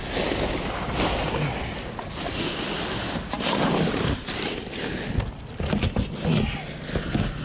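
Plastic trash bags and paper rustling and crinkling as gloved hands dig through the contents of a steel dumpster, over a steady low rumble. A cluster of sharper crackles and knocks comes about three quarters of the way through.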